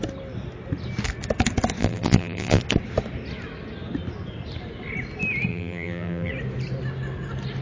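Computer keyboard keys clicking in a quick run about a second in, ending in two loud strikes, then faint bird chirps in the background.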